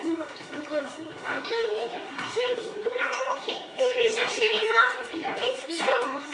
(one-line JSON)
{"title": "Champsecret, France - Lheure de manger", "date": "2021-03-18 12:00:00", "description": "Just a moment with children before they go eating.", "latitude": "48.61", "longitude": "-0.55", "altitude": "217", "timezone": "Europe/Paris"}